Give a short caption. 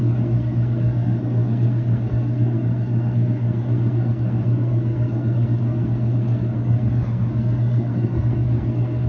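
Steady low mechanical hum with a light hiss, unchanging throughout.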